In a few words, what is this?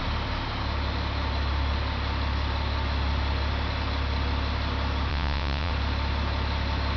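diesel engine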